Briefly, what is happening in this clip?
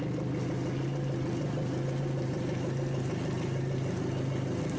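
2004 Yamaha F150 four-stroke outboard motor, a 2.7-litre inline four, idling steadily with its cowling off.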